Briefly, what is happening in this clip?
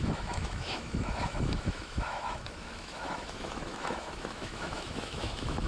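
Hardtail mountain bike rolling fast down a dirt trail: wind buffeting the action-camera microphone over tyre noise on loose ground, with frequent clicks and knocks from the bike.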